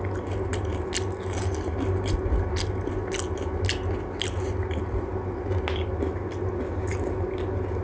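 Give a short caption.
Close-up crunching and chewing of crisp panipuri (golgappa) shells.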